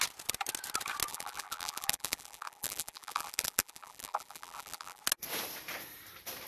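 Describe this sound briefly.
A metal drywall knife scraping and slapping setting-type joint compound, in quick irregular strokes, as the mud is loaded from a metal mud pan and worked into the ceiling seams.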